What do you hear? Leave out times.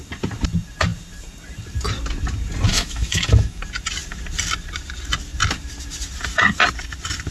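Plastic pry tools and a pick clicking, tapping and scraping faintly against the glued screen edge of an iPad Mini as the screen is pried loose.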